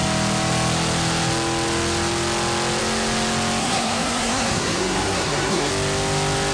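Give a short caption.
Stroked 498-cubic-inch Ford 427 FE top-oiler V8 with dual four-barrel carburetors running hard on an engine dyno.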